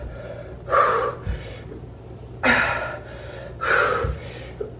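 A woman breathing hard from exertion while doing dumbbell snatches: four short, forceful breaths, one to two seconds apart, one with each rep. Soft low thumps fall between some of the breaths.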